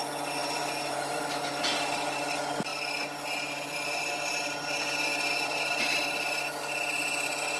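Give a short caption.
Band saw running and cutting through a thick wooden beam along a curve, a steady machine hum under the rasp of the blade in the wood.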